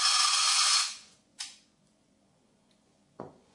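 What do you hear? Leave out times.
Steel shot pellets pouring out of a cut-open 3-inch steel shotgun cartridge into a metal tin.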